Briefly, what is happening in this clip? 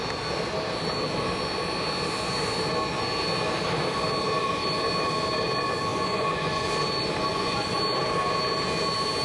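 Coupled geared steam locomotives (Shays and a Climax) running on the rails, with steady high-pitched wheel squeal over the train's noise. The whole sound grows gradually louder.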